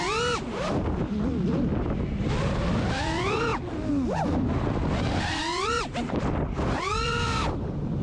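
FPV quadcopter's brushless motors whining, the pitch sweeping up and dropping back about five times as the throttle is punched and cut, with wind rushing over the microphone.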